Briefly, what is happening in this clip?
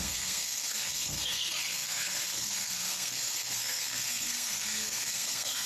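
Food sizzling in a frying pan on a gas stove, a steady hiss.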